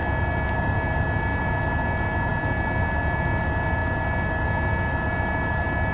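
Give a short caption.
Helicopter turbine and rotor running steadily, heard from aboard the filming helicopter: a loud constant drone with a low rumble and a steady high whine.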